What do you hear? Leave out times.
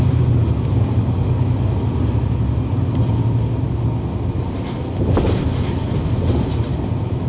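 Cummins ISL9 diesel and ZF Ecolife automatic drivetrain of a NABI 40-foot transit bus, heard from on board running along with a deep, steady rumble.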